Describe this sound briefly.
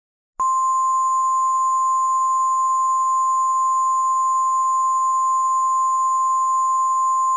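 Emergency Alert System attention signal.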